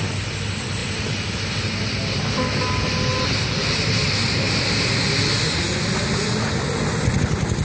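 Pulling tractor's engine running flat out under load as it drags a weight-transfer sled, a dense rumble with a high whine that slowly rises in pitch and a choppier pulsing near the end.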